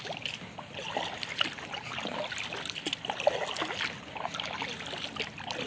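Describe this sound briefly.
Kayak paddling in calm water: the paddle blades dip and splash, with drips and small clicks at an irregular pace.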